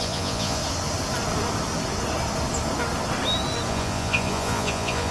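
Steady insect buzzing, with a few faint, short, high chirps and one sharp tick about halfway through.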